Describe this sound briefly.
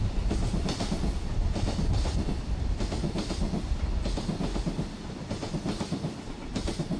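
Container freight train, hauled by an EH500 electric locomotive with a long rake of container flat wagons, passing through a station without stopping.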